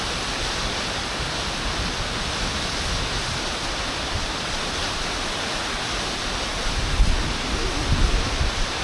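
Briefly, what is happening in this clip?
Wind blowing on the microphone.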